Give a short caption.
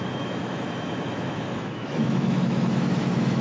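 Cab noise of a loaded tractor-trailer on the road: a steady engine drone and road noise, with a thin whine that rises and falls in pitch.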